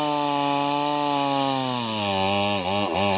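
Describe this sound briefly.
New West 588X two-stroke chainsaw running under load as it cuts through a large sengon log.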